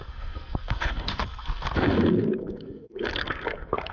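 Pool water splashing and sloshing against a camera held at the surface, with many sharp slaps of water on it and a stretch of muffled, low bubbling gurgle about two seconds in.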